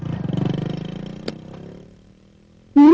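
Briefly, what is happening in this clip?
A motor vehicle engine, rising and falling in two swells as it revs or passes.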